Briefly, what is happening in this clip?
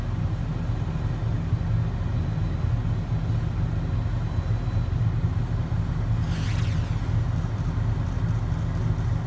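Aircraft pushback tug's engine running steadily, a low rumble heard from inside the tug's cab.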